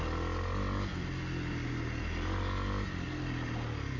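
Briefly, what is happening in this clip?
Kawasaki KLX300R dirt bike's single-cylinder four-stroke engine running under load on a trail ride, the revs rising and falling again and again as the throttle is worked.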